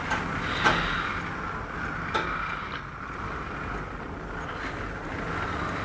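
Steady low background rumble of a large hallway, with a couple of faint clicks or knocks, one about a second in and another about two and a half seconds in.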